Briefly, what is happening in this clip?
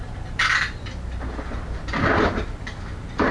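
Plastic wrapping and packing tape on a tall cardboard guitar box being pulled at by hand, giving irregular bursts of rustling and crinkling.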